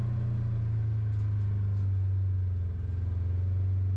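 Vehicle engine running while driving on a dirt road, heard from inside the cab: a loud, steady low drone that eases briefly about three seconds in.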